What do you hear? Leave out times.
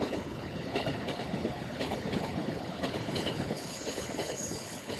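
Electric suburban train passing at speed.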